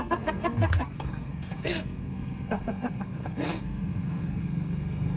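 Motorcycle engine idling steadily, starting about two seconds in. Voices are heard briefly at the start.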